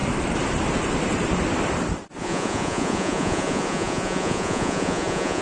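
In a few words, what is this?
wind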